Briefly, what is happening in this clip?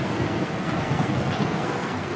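Steady wind on the microphone and choppy waves on open water.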